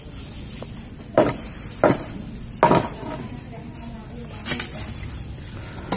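A stick struck down against the ground, making sharp knocks at irregular spacing: three loud hits between about one and a half and three seconds in, a few softer ones later, and a quick double near the end.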